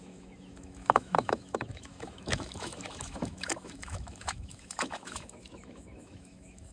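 Water splashing and knocking at the side of a kayak as a redfish is released: a quick cluster of sharp splashes about a second in, then scattered splashes for a few more seconds.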